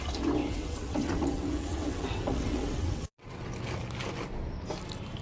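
Scouring pad scrubbing the wet black glass panel of a Kutchina kitchen chimney, a run of rubbing and sloshing strokes. It cuts off suddenly about two and a half seconds in, and faint scattered clicks and taps follow.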